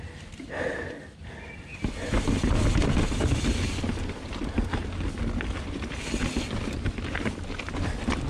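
A Trek Remedy mountain bike rolling over rocky singletrack: about one and a half seconds in, a dense rattle of tyres knocking over rock and the bike clattering starts up over a steady rush of riding noise.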